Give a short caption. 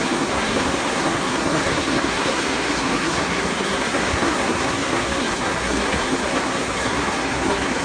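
A stream of running water, a steady, unbroken rush.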